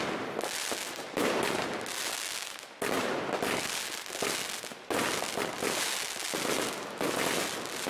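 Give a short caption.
A 30 mm firework battery (19-shot cake) firing shot after shot.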